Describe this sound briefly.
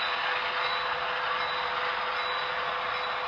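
HO scale model train running on the layout track: a steady whir of the locomotive's motor and wheels on the rails.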